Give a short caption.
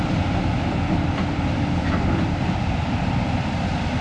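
Diesel engine of a JCB 215LC tracked hydraulic excavator running steadily under load while the boom pushes the bucket down and lifts the machine on its tracks.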